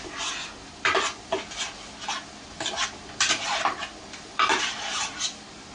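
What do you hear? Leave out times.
A spoon clinking and scraping against a ceramic bowl as flour is mixed into seasoned fish pieces, in irregular strokes.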